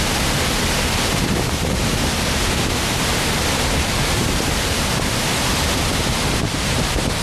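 The Rhine Falls' churning white water rushing in a steady, unbroken wash of noise, heard close up from a small open boat.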